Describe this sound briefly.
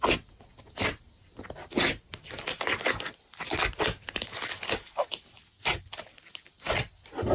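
Hands squeezing, stretching and kneading glossy slime mixed with chunks of clay and foam, giving a dense, irregular run of sticky crackles, pops and snaps.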